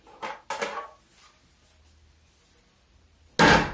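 Hard plastic housing of a Roomba self-emptying base being handled: a few light knocks in the first second, then one loud, sharp thunk near the end as it is set down on the table.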